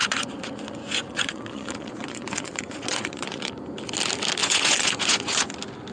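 Crinkling and crackling of a plastic soft-bait bag being handled and opened by hand, with a denser, louder run of crinkles about four to five seconds in.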